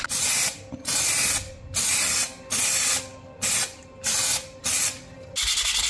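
Aerosol primer spray can hissing in a series of short bursts, about one every half second to second, as primer is sprayed onto a 3D-printed part. Near the end this gives way to a sanding sponge being rubbed quickly back and forth over a printed piece, a fast, even rasp.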